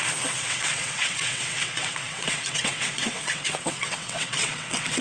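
Chicken feet being stirred in a metal pan, giving irregular clacks and knocks of the feet and utensil against the metal, over a steady low hum.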